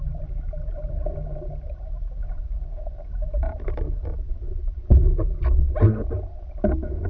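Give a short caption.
Muffled underwater noise picked up by a camera submerged in a river.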